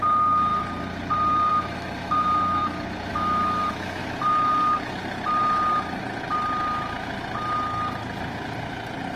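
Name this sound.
telehandler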